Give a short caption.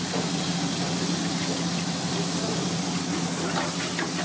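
Hot oil sizzling in a steel wok on a gas burner while a metal ladle stirs it and clinks against the pan.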